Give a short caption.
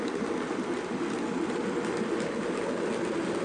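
N gauge model train running on its track.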